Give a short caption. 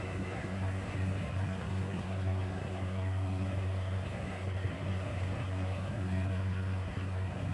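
Diesel engines of a John Deere 4WD tractor and a Kubota DC-68 combine harvester running steadily under load while the harvester tows the mud-stuck tractor and loaded trolley free.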